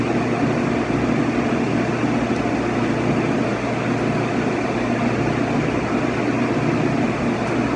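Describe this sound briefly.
Steady hum of a running fan, with an even rush of air that does not change.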